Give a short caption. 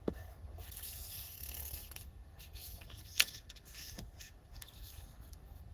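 Stickers being handled with tweezers and pressed and rubbed down by hand onto a spiral-bound paper notepad page: paper rustling and rubbing in stretches, with scattered sharp clicks and taps.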